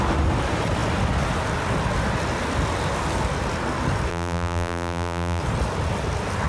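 Steady low rumble of wind buffeting the microphone of a moving bicycle, mixed with road traffic noise.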